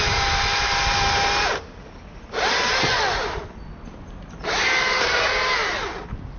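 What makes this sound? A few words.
chainsaw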